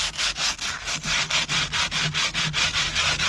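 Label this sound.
sandpaper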